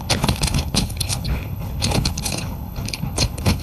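A small tool probing and scraping inside the hole in the end of a rusty antique key, clearing out rust: a run of irregular sharp clicks and short scrapes of metal on metal.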